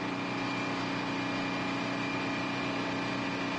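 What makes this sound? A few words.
sawmill engine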